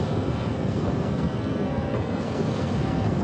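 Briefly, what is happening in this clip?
Kubota U35-4 mini excavator's diesel engine and hydraulic-driven brush cutter head running while mowing tall grass and reeds: a loud, steady machine drone with a constant whine.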